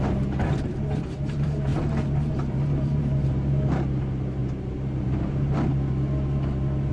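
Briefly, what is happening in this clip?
John Deere 244K compact wheel loader's diesel engine running under varying load, its pitch dropping and rising as it works.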